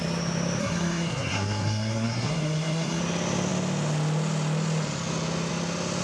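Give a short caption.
Duramax turbo-diesel V8 in a GMC Sierra on a chassis dyno: first the engine and rollers wind down after a full-throttle pull, pitch falling.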